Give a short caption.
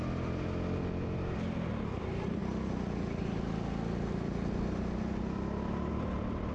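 Go-kart engine heard from on board while racing, its pitch rising and falling as the driver comes on and off the throttle through the corners.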